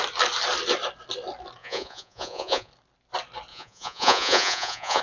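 Brown sugar being scooped and packed into a measuring cup: gritty crunching and scraping strokes, irregular, with a short break about two and a half seconds in.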